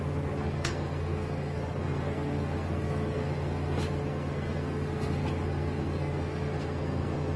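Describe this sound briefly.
Foley Belsaw circular sawmill running, a steady low drone from its drive and spinning blade as it saws a log on the carriage, with a few faint ticks along the way.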